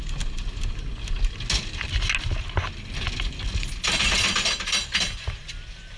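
Bobsled roller coaster car rumbling along its track and onto a chain lift, with irregular clanks and clacks from the wheels and lift mechanism. There is a brief hiss about four seconds in.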